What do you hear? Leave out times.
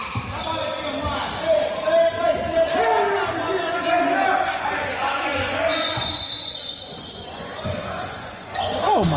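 Basketball game in an echoing gymnasium: a basketball bouncing on the hardwood court under players' and spectators' voices.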